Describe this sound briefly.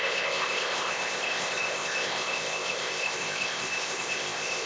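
Three-rail O-gauge model freight train rolling past on the track: a steady rushing rumble of wheels on the rails.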